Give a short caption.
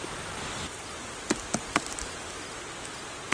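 A chicken's beak pecking at feed kernels on paper sheets laid over a wooden board. It gives sharp single taps.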